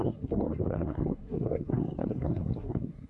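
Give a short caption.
Male mallard (drake) calling repeatedly with short quacks, over loud, uneven low rumbling noise.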